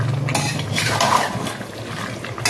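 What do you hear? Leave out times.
Spatula scraping and stirring chicken pieces and potatoes through a thick masala in a steel kadai, with the masala sizzling as it fries down.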